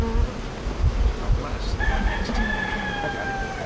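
A rooster crowing once: one long call starting about halfway through and holding for nearly two seconds before it stops.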